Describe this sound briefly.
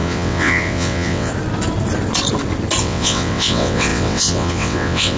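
Close-miked chewing and lip-smacking of a man eating rice and fish curry by hand.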